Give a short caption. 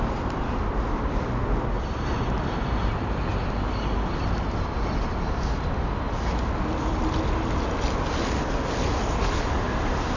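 Steady city traffic noise.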